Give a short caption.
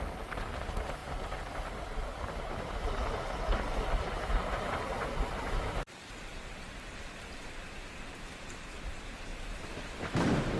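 Heavy rain pouring steadily, with two rolls of thunder.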